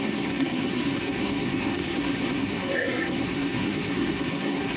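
Anderson Stratos Pro CNC router running with a steady hum and hiss, with a brief higher tone about two and a half seconds in.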